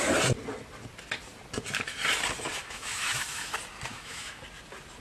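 A sheet of printing paper being folded and pressed flat by hand: rustling and crinkling, with a sharp crackle and a thump about half a second in, then softer scattered rustles and small taps as the creases are smoothed.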